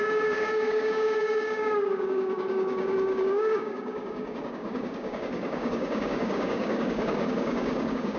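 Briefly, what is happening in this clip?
Narrow-gauge steam train running, heard from a carriage.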